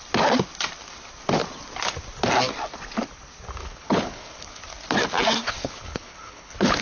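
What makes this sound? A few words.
wood chopping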